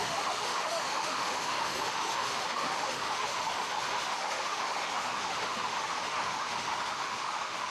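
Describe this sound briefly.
Hooves of a group of Camargue horses clattering on a paved road as they walk and trot, over a steady din of crowd voices.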